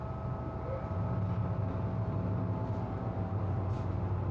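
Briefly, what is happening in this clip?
Inside an MTR M-Train carriage.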